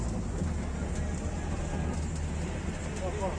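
Steady low rumble of a tourist road train running, heard from inside its open-sided passenger carriage, with faint passenger voices about three and a half seconds in.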